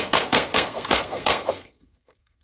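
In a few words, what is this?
pistol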